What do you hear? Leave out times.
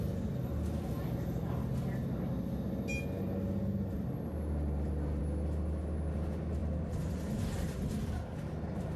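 Nova Bus LFS city bus in motion: a steady engine drone with road noise, the engine note shifting a few times as the bus changes speed.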